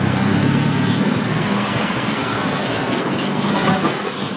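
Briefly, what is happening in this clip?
Street traffic: a motor vehicle's engine runs close by with a steady low hum over road noise.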